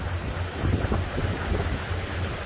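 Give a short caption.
Wind buffeting the microphone over the steady low drone of a cabin cruiser's engines under way, with water rushing along the hull.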